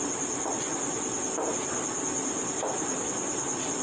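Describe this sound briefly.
Chalk drawing lines on a chalkboard: about six short, sharp taps and knocks as the chalk strikes and strokes the board, the first the loudest, over a steady high-pitched whine.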